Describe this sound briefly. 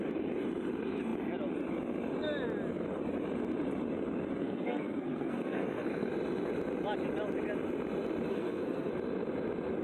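Devil Forge propane forge burner running with a loud, steady roar like a jet engine.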